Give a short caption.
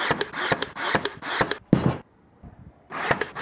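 Woodworking on plywood.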